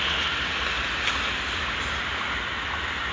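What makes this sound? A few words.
high-speed train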